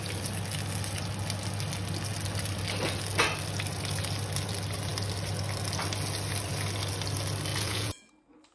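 Pan-fried dumplings sizzling in a frying pan beside a pot of noodle soup cooking on a gas hob, with a steady low hum under it and a single knock about three and a half seconds in. The sound cuts off abruptly near the end.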